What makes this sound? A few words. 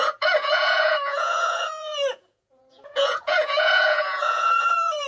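chicken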